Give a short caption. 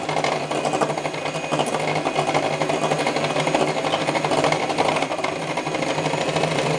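Electric hand mixer running steadily at one speed, its twin wire beaters whisking eggs and milk in a glass bowl, with a steady motor hum.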